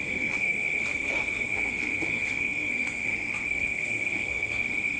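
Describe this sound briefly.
Steady high-pitched trilling of crickets, unbroken throughout, with a few faint clicks and smacks of someone eating chicken feet by hand.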